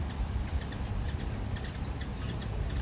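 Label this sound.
hummingbird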